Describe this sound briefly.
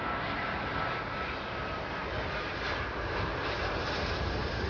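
Airbus A350-1000's Rolls-Royce Trent XWB jet engines on final approach, passing low overhead.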